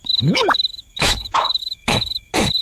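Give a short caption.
Crickets chirping in short, regular high trains as a night ambience, broken by a string of short sharp knocks and brief squeaks.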